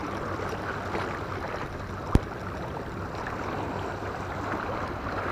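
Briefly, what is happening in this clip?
Steady outdoor noise of sea water lapping.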